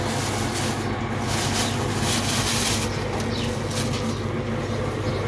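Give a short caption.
Plastic bag rustling and a couple of small knocks as things are handled, over a steady low hum.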